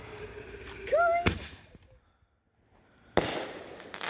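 Consumer aerial firework going off: a sharp bang about one and a half seconds in, then after a short quiet a sudden louder report that runs into dense crackling as the crackling stars burst.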